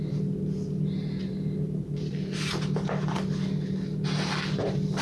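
Paper rustling as the pages of a plastic model kit's instruction booklet are handled and turned, a few crisp rustles in the second half, over a steady low hum.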